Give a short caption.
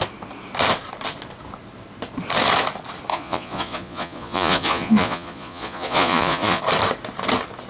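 A brown paper shopping bag rustling and crackling in irregular bursts as a round bristle hairbrush is scraped and poked against its side.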